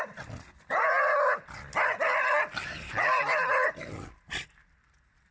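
A dog barking loudly: four drawn-out barks, about one a second, followed by a couple of short sharp clicks near the end.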